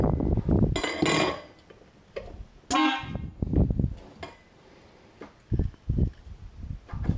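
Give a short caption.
The original pair of chrome trumpet marine air horns, fed from an air compressor, sounding in a few short blasts with spurts of rushing air.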